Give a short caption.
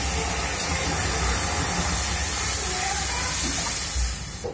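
Water poured from a steel tumbler into an empty metal kadai.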